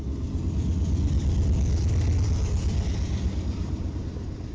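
A freight train running past close by, with a heavy low rumble and rail-and-wheel noise. About half a second before the end, a locomotive air horn starts sounding a steady chord of several notes.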